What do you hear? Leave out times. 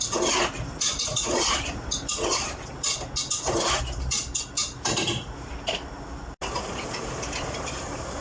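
A spoon and spatula scraping and clicking against a nonstick pot while chicken and mushrooms are stirred in sauce, in quick irregular strokes.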